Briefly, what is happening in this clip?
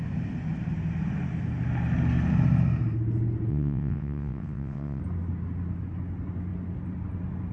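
Outdoor road-traffic noise: a vehicle passes close by.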